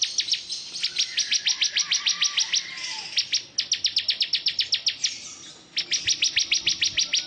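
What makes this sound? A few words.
prinia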